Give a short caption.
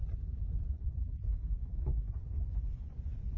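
Steady low rumble of a car driving over a rough unpaved road, heard from inside the cabin.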